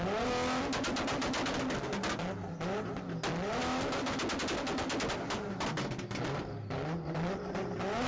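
Tuned car engine revved up against a two-step launch limiter three times, each time holding at the limiter with rapid exhaust pops and bangs.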